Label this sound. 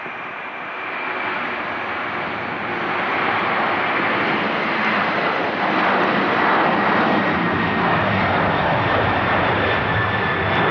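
jet airliner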